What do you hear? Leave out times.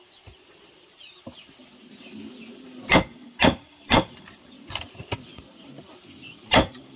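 Steel chisel hammered into a timber plank to cut a mortise.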